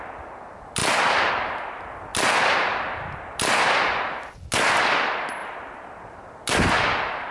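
IMI Uzi 9mm carbine fired one shot at a time: five sharp, loud shots a second or two apart, each followed by a long fading echo.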